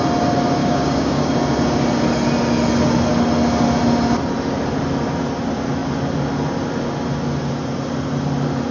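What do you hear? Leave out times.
Dörries Scharmann CNC floor-type boring and milling machine running under power: a steady hum and whine from its drives, the pitch stepping several times as it moves.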